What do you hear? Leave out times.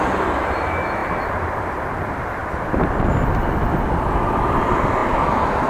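Cars and vans driving past close by on a city road.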